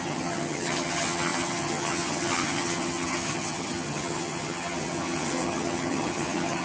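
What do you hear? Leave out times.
Hydraulic excavator's diesel engine running steadily while it digs.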